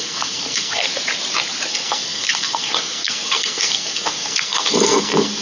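Close-miked chewing and crunching of food, with irregular crisp bites and mouth sounds.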